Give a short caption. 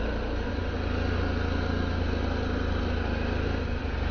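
Harley-Davidson Pan America's V-twin engine running steadily while riding on the road, heard together with wind and road noise. The engine note shifts several times as the speed changes.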